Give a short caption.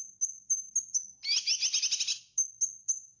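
Kinoi songbird singing.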